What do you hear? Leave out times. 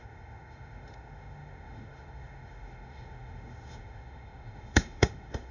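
Boxing gloves punching focus mitts.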